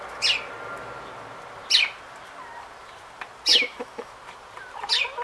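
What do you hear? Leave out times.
Backyard chickens clucking.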